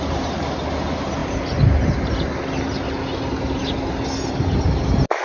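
Wind buffeting the microphone with a low, gusty rumble, and small birds chirping faintly above it. Half a second before the end the sound cuts abruptly to a thinner hiss with light crackling.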